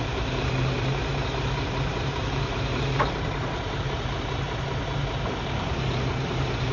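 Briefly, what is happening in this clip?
Scania G480 truck's diesel engine running steadily at idle while its truck-mounted timber crane is worked.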